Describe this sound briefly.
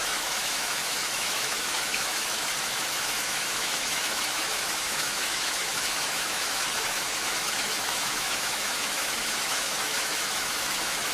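Steady rain falling, an even, unbroken hiss with no pauses or distinct drops standing out.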